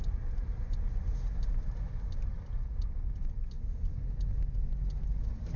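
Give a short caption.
A car driving on snow-packed roads, heard from inside the car.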